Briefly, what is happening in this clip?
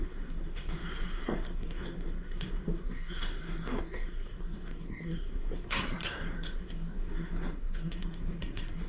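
Scattered small clicks and scrapes of a utility knife blade shaving the plastic limiter caps off the high and low mixture screws of a Husqvarna 353 chainsaw's carburetor.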